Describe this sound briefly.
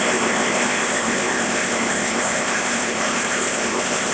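Large log band saw running steadily, its blade cutting lengthwise through a log: a constant hum under the continuous noise of sawing.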